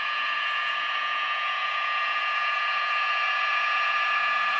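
HO-scale Metra MP36PH-3S model locomotive running along the track: a steady, tinny sound with two held pitches over a thin hiss, growing slightly louder as it draws nearer.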